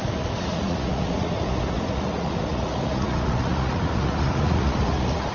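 Road traffic noise: cars driving through an intersection, a steady rumble and hiss of engines and tyres.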